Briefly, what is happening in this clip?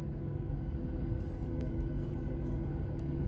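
Boeing 737-800 cabin noise while taxiing: the CFM56-7B turbofan engines at low power give a steady drone with a low hum and a few fixed tones, swelling slightly a couple of times.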